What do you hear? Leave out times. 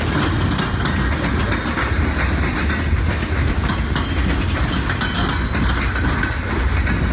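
Steel wheels of empty military flatcars clacking over bolted rail joints as the freight train rolls past, a running series of sharp clicks over a steady low rumble.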